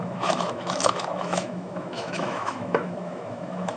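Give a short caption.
Small cardboard toy box being handled and opened.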